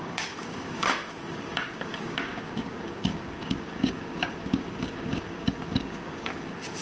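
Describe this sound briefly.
A metal multi-tool being handled.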